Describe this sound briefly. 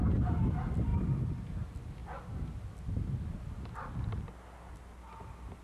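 Handling and walking noise on a VHS camcorder's microphone as it is carried around a parked car.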